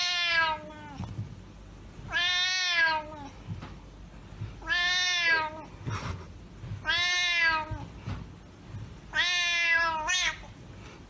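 A colourpoint cat meowing five times, each meow drawn out for about a second, spaced about two seconds apart.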